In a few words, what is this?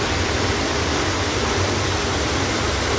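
noise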